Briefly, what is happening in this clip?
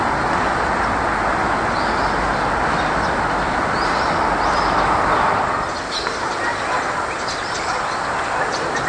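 Eurasian tree sparrows chirping.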